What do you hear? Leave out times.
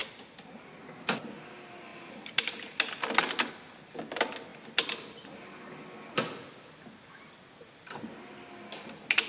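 A badminton racket being strung on a stringing machine: GOSEN RYZONIC 65 string rubbing and zipping as it is woven and pulled through the cross strings, with sharp clicks from the machine's clamps and tensioner head coming in irregular clusters.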